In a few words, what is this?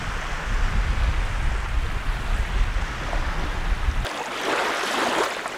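lake waves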